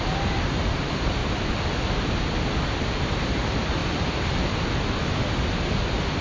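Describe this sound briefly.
Whitewater rapids rushing in a loud, steady wash.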